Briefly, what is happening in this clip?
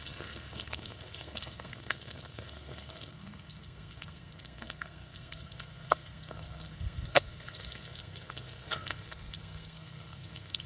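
Flour-coated fish frying in hot oil in a wok.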